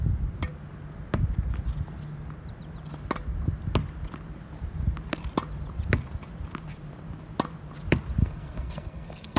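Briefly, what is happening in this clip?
Tennis ball rally against a practice wall.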